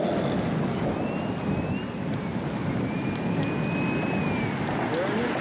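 Steady rushing noise of wind and sea water at the shoreline, with faint thin whistling tones that drift slightly in pitch about a second in and again through the middle.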